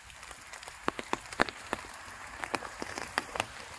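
Scattered raindrops ticking irregularly, several a second, over a faint hiss of light rain.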